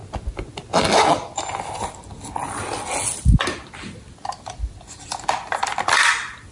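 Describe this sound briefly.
Plastic toy containers being handled and opened by hand.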